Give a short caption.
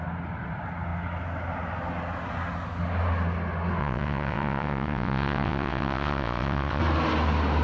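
Four-engine Lockheed Hercules turboprop climbing out after takeoff, its propellers making a steady low drone. The engine noise grows steadily louder as it approaches and passes nearly overhead.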